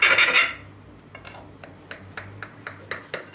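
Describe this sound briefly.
Knife cutting through a baked semolina cake in a glass baking dish, its blade scraping and ticking against the glass bottom. There are several louder scraping strokes.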